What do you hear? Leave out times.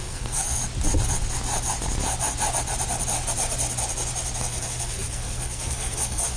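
Sketching pencil scratching across paper in quick, short, continuous strokes.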